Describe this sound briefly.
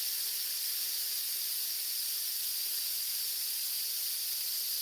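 Compressed air blowing out of the open drain valve on the bottom of a 20-gallon air compressor tank, a loud, steady high hiss as it sprays out the water that has condensed in the tank.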